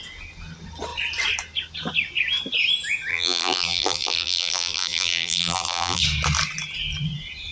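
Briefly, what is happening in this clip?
Birds chirping in a dense, quick jumble, with sharp clicks scattered through and a low steady drone underneath.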